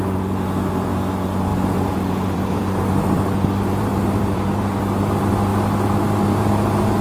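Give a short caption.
1985 Honda Rebel 250's air-cooled parallel-twin engine running at a steady cruising speed, a steady drone, with wind noise on the helmet-mounted microphone.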